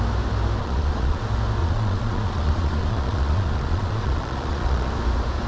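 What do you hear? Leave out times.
Electric commuter train running through the station with a steady heavy rumble.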